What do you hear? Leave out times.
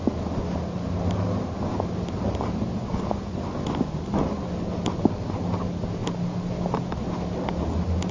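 Footsteps of someone climbing a stairwell, with many small scattered knocks and rustles over a steady low rumble.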